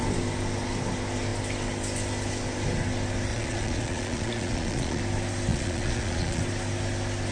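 Aquarium pump running with a steady low hum over an even hiss of water.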